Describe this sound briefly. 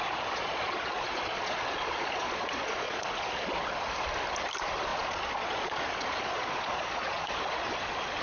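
Shallow stream water running over gravel, a steady trickling hiss, with a few brief clicks.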